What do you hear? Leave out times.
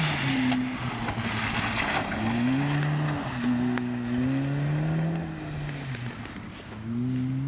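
Volvo 740 engine at high revs, first as a steady loud drone from inside the car while it churns through mud.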